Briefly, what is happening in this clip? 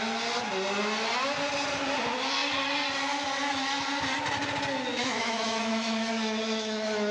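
A drag car's engine accelerating hard at full throttle down the strip. The engine note climbs sharply at the launch.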